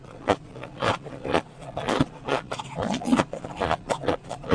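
Crunching bites of soft freezer frost taken from a metal spoon, then the spoon scraping frost off the freezer wall: a run of quick, uneven crunches and scrapes.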